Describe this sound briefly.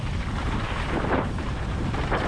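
Wind rushing over the helmet camera's microphone, with mountain bike tyres rolling over dirt singletrack on a fast descent.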